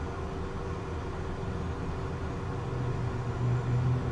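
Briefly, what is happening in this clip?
Cessna Citation jet's turbofan engines running steadily as the left engine spools up on its starter after light-off.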